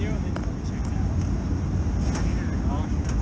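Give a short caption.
A steady low rumble of engines running around the dirt-track pits, with voices talking in the background. A few sharp knocks come from the in-car camera being handled and taken down.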